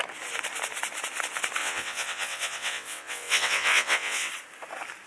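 Plastic wrappers of disposable hand-warmer packets crinkling and rustling as they are opened and handled, with a busy spell at the start and another about three and a half seconds in.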